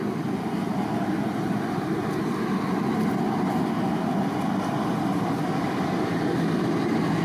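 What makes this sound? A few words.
background noise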